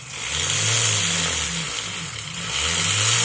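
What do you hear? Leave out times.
Hanging flex-shaft rotary motor spinning a coarse yellow 3M radial bristle disc against a metal jewellery piece, its pitch rising and falling as the speed changes.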